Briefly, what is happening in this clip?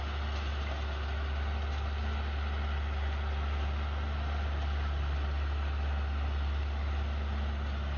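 Diesel engine of a compact tractor running steadily as it pulls a rotary tiller through a field, heard as a deep, even hum.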